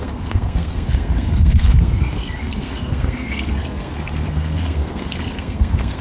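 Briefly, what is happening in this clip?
Water pouring onto soil and plants while a bed is watered, over a low rumble of wind on the microphone.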